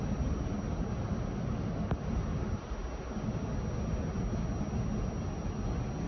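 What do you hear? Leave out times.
R68-series New York subway car running along the track, heard from inside the front of the train: a continuous rumble of wheels on rail.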